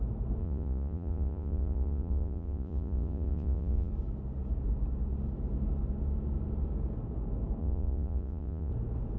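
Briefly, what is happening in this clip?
Car driving along a rough village road, heard from inside the cabin: a steady low rumble of engine and tyres.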